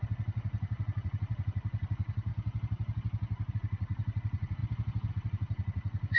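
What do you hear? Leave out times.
An engine idling steadily with an even, rapid low throb.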